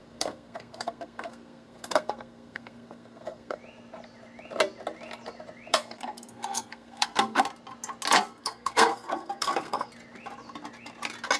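Tin snips cutting around an aluminum gutter downspout: a run of sharp metallic snips and crunches as the blades bite and the thin sheet flexes, coming in irregular clusters that grow denser through the second half.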